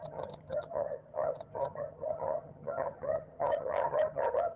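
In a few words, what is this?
dog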